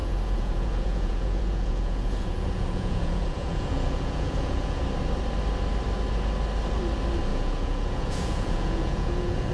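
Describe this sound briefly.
Interior sound of a 2003 Gillig Phantom transit bus under way.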